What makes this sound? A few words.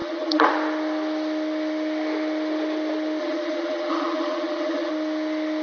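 electrical hum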